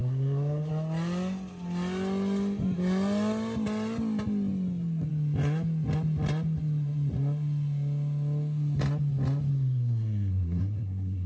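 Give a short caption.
Off-road 4x4 engine revving up and down over and over.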